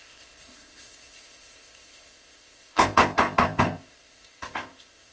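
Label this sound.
spoon on pan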